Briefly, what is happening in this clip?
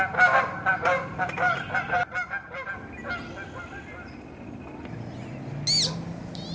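Wood ducks calling: a series of short high squealing whistles.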